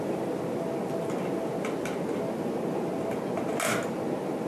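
Small metal clicks from screws and a screwdriver being worked into a ceiling fan's brass light-kit fitter, a few faint ticks and then one sharp click about four seconds in, over a steady background hum.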